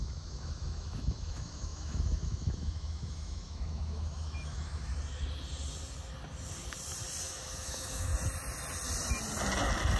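Twin propellers of a radio-controlled OV-10 Bronco model on final approach and touchdown: a faint hiss that grows brighter and louder over the last few seconds as the plane comes in. A low rumble runs underneath throughout.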